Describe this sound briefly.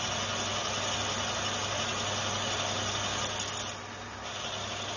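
Metal lathe running while a twist drill in the tailstock chuck bores into a spinning bronze brake-cylinder casting: a steady motor hum under the cutting noise.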